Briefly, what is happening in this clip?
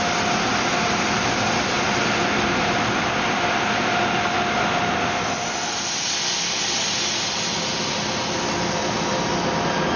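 Amtrak Acela Express electric trainset at the platform, its steady hum and rushing air filling the sound.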